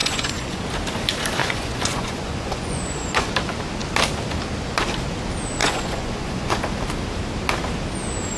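Wood being chopped: sharp knocks, irregular at first and then settling about a third of the way in to a steady stroke a little faster than once a second. A bird's short, high, falling whistle repeats about every three seconds over a steady outdoor hiss.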